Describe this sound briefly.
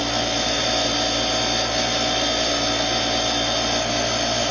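Tool Shop bench grinder running steadily with a wire wheel, a long bolt held against the spinning wheel to strip and polish it.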